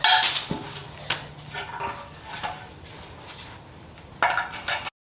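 Metal clinks and clanks from tools and suspension hardware being handled: a sharp clank just after the start, scattered lighter clinks, and a short clatter near the end before the sound cuts off abruptly.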